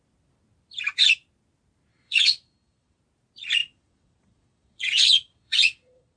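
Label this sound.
budgerigar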